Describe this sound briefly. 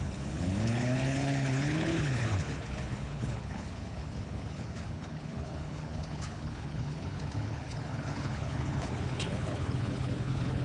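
A small 4x4 jeep's engine driving through a shallow river with water splashing, its revs falling and climbing repeatedly.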